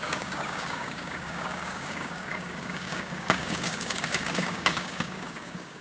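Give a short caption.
Male lion feeding on a buffalo carcass: crackly tearing, crunching and rasping at meat and bone, with frequent sharp clicks.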